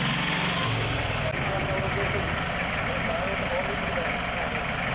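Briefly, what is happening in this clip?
Toyota SUV's engine idling steadily close by, with people talking over it.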